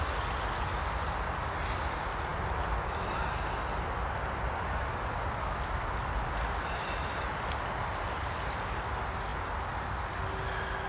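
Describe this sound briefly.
Shallow river running steadily over a stony bed around two people sitting in it: a continuous rush of water with a low rumble underneath.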